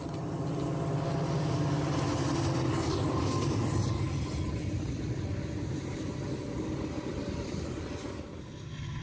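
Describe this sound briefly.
CSX freight train.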